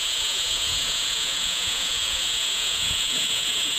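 Small steam tank locomotive hissing steadily as it vents steam while standing at the platform.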